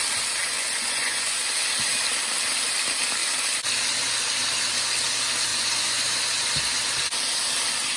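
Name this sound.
frying food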